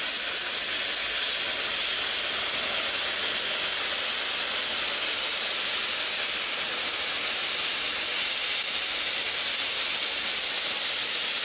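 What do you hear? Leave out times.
Hand-held plasma cutter cutting through profiled steel sheet: a loud, steady hiss of the arc and air jet.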